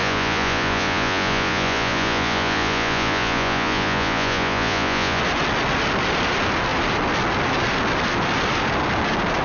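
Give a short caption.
Steady rush of wind and tyre noise from a car driving at highway speed, heard from inside the car.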